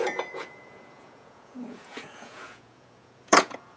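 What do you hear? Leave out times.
Sharp metal clinks of a steel chuck key against the wood lathe's four-jaw chuck and cast-iron bed while the lathe is stopped.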